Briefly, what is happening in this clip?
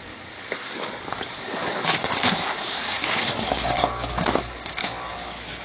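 Rustling and scraping handling noise with several sharp clicks as the handheld camera is moved.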